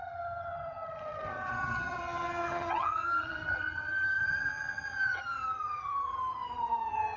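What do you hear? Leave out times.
Fire truck mechanical siren wailing.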